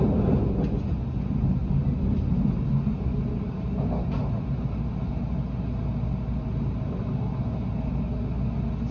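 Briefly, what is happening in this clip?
Cabin running noise of a Kyushu Shinkansen train at speed: a steady rumble of wheels and track.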